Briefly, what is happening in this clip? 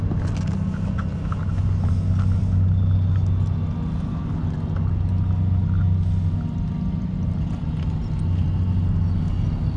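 Electric motor and geared drivetrain of an RC rock crawler driving at crawling speed, heard as a steady low rumble that swells and eases, with a few small clicks.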